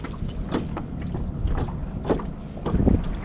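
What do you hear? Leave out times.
Wind buffeting the microphone over a steady low rumble, with small waves slapping against a jon boat's hull in scattered knocks and splashes.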